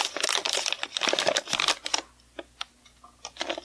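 Thin plastic piping bag and plastic cup crinkling and crackling as the bag's edges are folded down over the cup's rim. The crinkling is dense for about two seconds, then thins out to a few scattered ticks before picking up again near the end.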